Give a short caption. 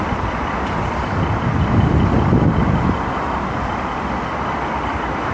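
Volkswagen Touareg's 3.0-litre V6 idling steadily, heard from behind the car.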